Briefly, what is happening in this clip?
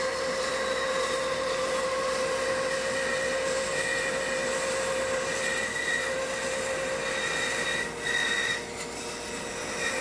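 Bandsaw running with a steady whine while its blade saws the curved outline of a wooden chopping board, a rasping hiss over the motor.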